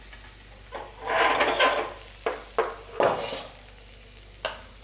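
A flat metal spatula scraping fried okra around a metal kadhai, a longer scrape about a second in, then several sharp clinks of the spatula against the pan.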